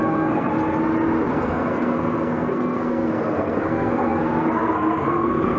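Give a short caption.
Case 1150M bulldozer working under load, heard from inside the cab.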